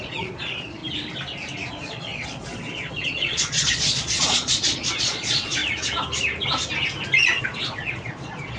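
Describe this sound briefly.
Aseel chickens and chicks clucking and peeping.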